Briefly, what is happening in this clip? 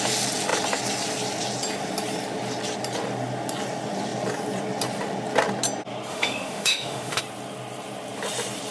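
Sliced onions frying in oil in a metal kadai, sizzling as a metal spatula stirs them, scraping and clinking against the pan.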